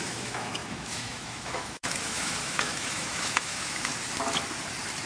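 New York steaks sizzling on a gas grill over flare-ups: a steady hiss with scattered crackles and pops of burning fat. The sound cuts out briefly about one and a half seconds in.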